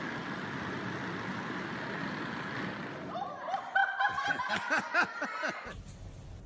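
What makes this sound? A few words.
laughter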